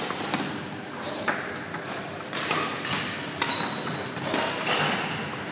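Badminton rally: a racket striking a shuttlecock about five times, sharp hits roughly a second or so apart, echoing in a large sports hall. A brief high squeak comes about three and a half seconds in.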